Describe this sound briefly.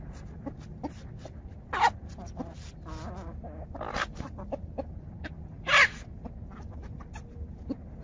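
Chickens clucking and squawking while they forage.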